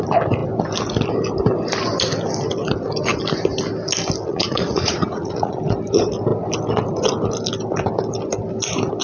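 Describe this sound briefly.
Close-miked chewing of mouthfuls of rice mixed with mutton curry, eaten by hand, with wet mouth clicks and the squish of fingers working rice on a banana leaf. Many sharp clicks come throughout.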